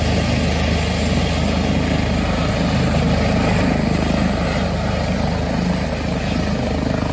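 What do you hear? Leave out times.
Airbus H145 twin-turbine helicopter running on the ground with its rotors turning: a steady turbine whine over the rotor noise.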